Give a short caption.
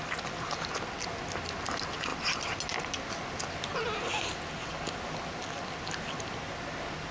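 Ragdoll cat crunching dry kibble from a stainless steel bowl.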